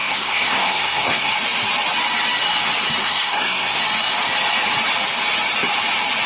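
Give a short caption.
Sawmill band saw running steadily and cutting lengthwise through a log, a loud high-pitched whine and hiss. There are a few short knocks along the way.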